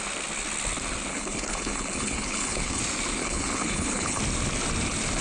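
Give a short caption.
Electric mountain bike rolling fast down a dirt singletrack: steady tyre and trail noise with wind on the microphone.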